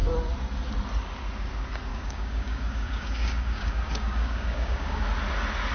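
Car engine and road noise heard from inside the cabin while driving: a steady low rumble, with a few faint light clicks in the middle and a rising hiss near the end.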